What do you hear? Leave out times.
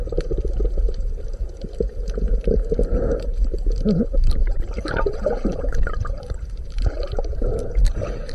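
Muffled underwater sound from a chest-mounted camera's waterproof housing while snorkeling.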